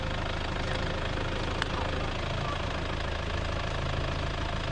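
Toyota Hilux 3.0 diesel engine idling steadily, with a single faint click about two seconds in.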